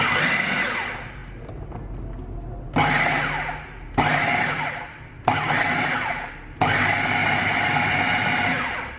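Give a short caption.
Food processor pulsing butter, flour and egg yolk into tart-crust crumbs: about nine short runs of the motor and blade, the last one the longest. A few sharp clicks from the bowl and lid come first.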